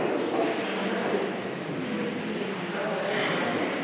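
Indistinct murmur of people in a large, echoing church, a steady low hubbub of voices with no clear words.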